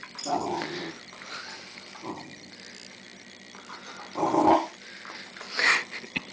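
Rhodesian Ridgeback puppy growling in short bursts as it play-bites at a shoe and trouser leg, about four growls with the loudest about four and a half seconds in.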